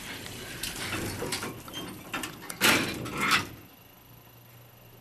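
Schindler freight elevator's sliding car doors closing, a rattling mechanical run that peaks in a louder clatter about three seconds in, then settles to a faint low hum.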